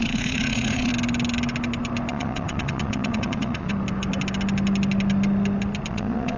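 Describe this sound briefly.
A motor running steadily, its pitch jumping up and down between a few fixed steps several times.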